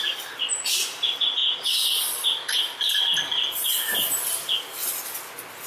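Close-miked eating sounds: gulps of iced cola, then soft chewing of a sugar-coated donut, coming in short crackly bursts every second or so. A faint high chirping repeats underneath throughout.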